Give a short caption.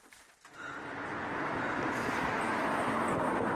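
Car traffic passing on a street.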